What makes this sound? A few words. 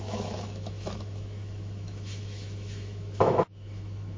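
blender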